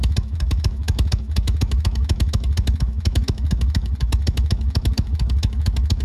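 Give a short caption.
Harley-Davidson Shovelhead air-cooled V-twin engine running at a steady speed, its exhaust giving a loud, even, deep pulsing beat.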